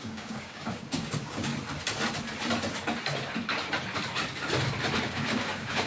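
Several dogs moving about on a wooden deck, their claws ticking on the boards, with faint low grumbling sounds now and then.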